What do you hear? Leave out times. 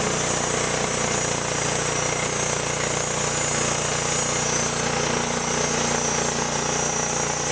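Portable bandsaw mill's petrol engine running steadily under load while its band blade cuts lengthwise through a timber beam, with a continuous high hiss from the blade in the wood.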